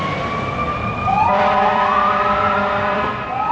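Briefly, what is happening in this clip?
Fire engine's diesel running as it pulls out.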